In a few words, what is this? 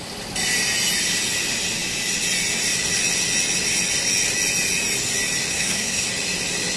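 welding machine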